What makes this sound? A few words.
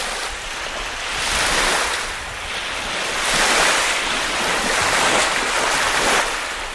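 waves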